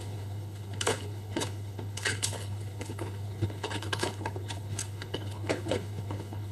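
Irregular sharp clicks and knocks as hands handle and press on the metal housing and frame of an LED floodlight, two of the loudest close together about three-quarters through, over a steady low hum.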